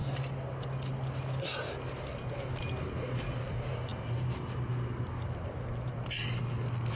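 Climber's short breaths and hands scuffing on rough rock, over a steady low hum and wind and handling noise on a body-worn camera. Two short, sharp sounds stand out, about a second in and about six seconds in.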